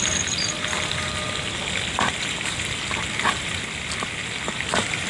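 A few short, soft taps and crunches as young ambarella (kedondong) fruit is broken and cut into a clay bowl, over a steady hiss.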